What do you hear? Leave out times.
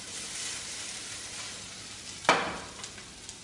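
Sliced onions sizzling in a frying pan as they are stirred.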